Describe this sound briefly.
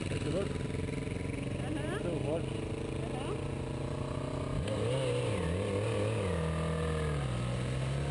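Motorcycle engine running steadily under way, heard from the rider's own bike.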